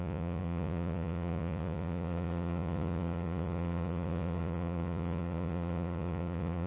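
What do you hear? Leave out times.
Tractor engine idling steadily, an even low hum.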